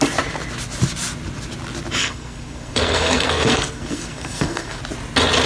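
Juki straight-stitch sewing machine stitching through vinyl in two short runs, one about two and a half seconds in and another near the end, with a few faint clicks before the first.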